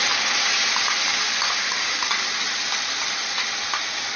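Onion paste sizzling hard as it hits hot mustard oil in an aluminium kadai, a dense hiss that is loudest as it first goes in and eases slightly. A few light clicks of a spoon scraping the paste out of a bowl.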